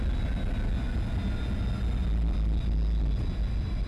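Tram running along the track, heard from inside: a loud, steady low rumble with a faint whine that falls slightly in pitch.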